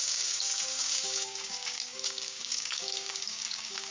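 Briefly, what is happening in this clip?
Pork belly slices sizzling in their rendered fat in a nonstick frying pan, the sizzle swelling and fading, with sharp clicks of metal tongs as pieces are turned and lifted out.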